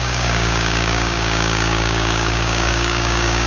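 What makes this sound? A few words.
engine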